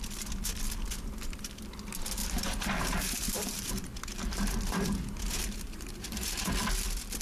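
Kitchen knife cutting a peeled potato into chunks on a foil-lined plastic cutting board: a run of small taps and foil crackling, with three louder knocks of the blade on the board about two and a half, four and a half and six and a half seconds in.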